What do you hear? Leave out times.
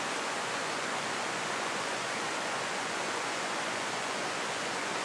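Mountain stream and waterfall rushing: a steady, even whoosh of cascading water.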